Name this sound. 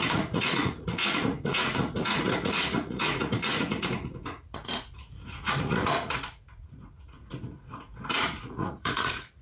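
wrench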